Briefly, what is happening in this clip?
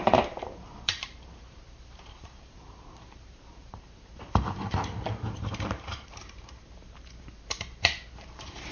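Plastic Lego pieces clicking and rattling as tyres and wheels are pushed onto a small model truck: scattered sharp clicks, a few close together.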